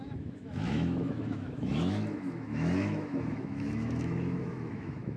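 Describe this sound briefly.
Toyota Land Cruiser engine revved hard on a loose dirt slope while its tyres spin and throw dirt.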